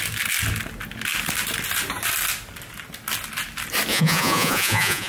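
Rapid clicking and clattering of a plastic 3x3 speed cube being turned fast in quick runs, easing off midway, then a sharp knock near the end as a hand comes down on the speed-stack timer.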